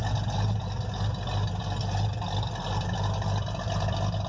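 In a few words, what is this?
car engine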